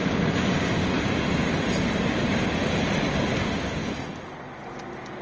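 A freight train's covered hopper cars rolling past close by, a steady rumble and rattle of wheels on rail with scattered clicks. Near the end it gives way suddenly to much quieter background sound.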